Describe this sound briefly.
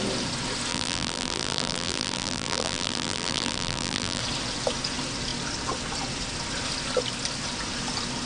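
Steady running and bubbling water in a live seafood tank, from its aeration and water inflow.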